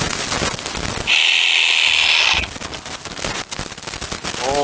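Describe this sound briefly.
Reciprocating saw cutting into the trunk of a thick pine tree at its base.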